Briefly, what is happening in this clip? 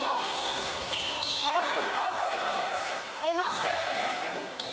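Floorball game in a reverberant sports hall: players and onlookers calling out throughout, with frequent clacks and knocks of plastic sticks and ball and footfalls on the hall floor.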